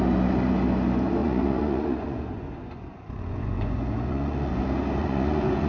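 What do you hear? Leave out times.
JCB backhoe loader's diesel engine working hard.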